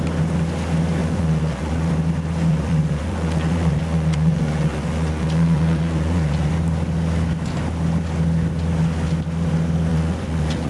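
Outboard motor of a MacGregor 26X sailboat running steadily at cruising speed, with water and wind noise over it. The sound breaks off abruptly near the end.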